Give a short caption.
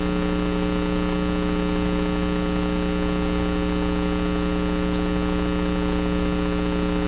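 Steady electrical mains hum from the hall's sound system.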